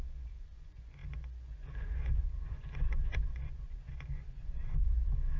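Wind buffeting the camera's microphone: a low, uneven rumble that swells in gusts, strongest about three and five seconds in.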